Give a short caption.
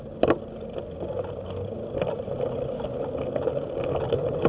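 Road and traffic noise picked up by a bicycle-mounted camera, with no voice.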